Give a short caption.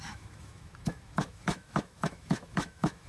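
Cleaver chopping raw pork on a wooden chopping board.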